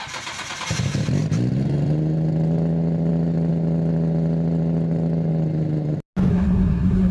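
A car engine starting and revving up over about a second, then holding a steady drone. It cuts off briefly near the end, and a steady engine hum inside a moving car's cabin follows.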